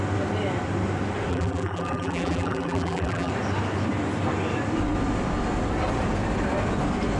QuaiB de la Gare, Grenoble, France - Sur le quai
En attendant le train qui a du retard, beaucoup de monde sur le quai.